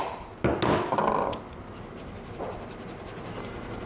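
A few knocks of the blender jar against the mesh sieve, then a stainless wire-mesh sieve shaken rapidly, ground black pepper rattling on the mesh and sifting through in a faint, fast, even patter.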